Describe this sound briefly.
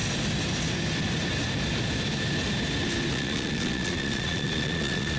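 Freight cars of a passing freight train rolling by at speed: a steady loud rumble and rattle of steel wheels on rail, with a steady high whine running over it.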